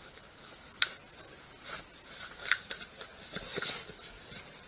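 A sheet of printer paper being folded and creased by hand: faint, irregular rustling and crinkling, with a sharp crisp tick about a second in.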